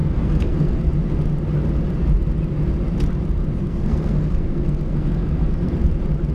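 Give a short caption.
Steady low rumble of an Airbus A321 airliner heard from inside the cabin as it taxis on its jet engines, with no spool-up or change in pitch.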